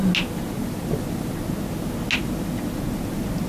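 Finger snaps keeping time for unaccompanied singing: two sharp snaps about two seconds apart. The tail of a held sung note dies away at the very start.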